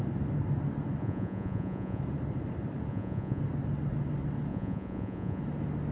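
Steady car cabin noise while driving: a low engine hum over tyre and road rumble.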